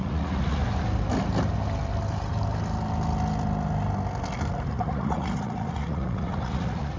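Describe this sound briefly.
Small outboard motor on a dinghy running steadily at low throttle, a low even drone.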